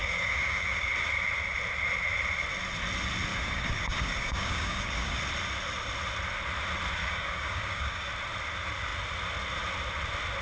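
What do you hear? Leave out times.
Steady rush of wind and water around a hydrofoil kiteboard under way.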